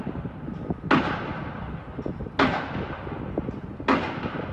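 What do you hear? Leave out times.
Pile driver at a bridge construction site striking in a steady rhythm.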